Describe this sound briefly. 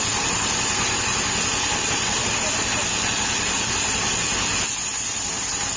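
Stationary diesel engine running steadily as it drives a sawmill band saw cutting a palm log.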